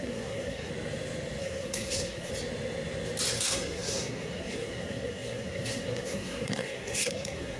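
Sheet metal being handled, giving a few brief scrapes, the loudest about three and a half seconds in, over a steady low hum.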